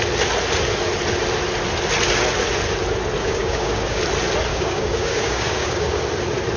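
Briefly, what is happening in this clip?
Harbour ambience: wind gusting over the microphone and water washing, over a steady drone of ship machinery.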